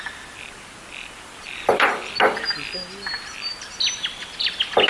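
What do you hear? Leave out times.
Male musk duck's display.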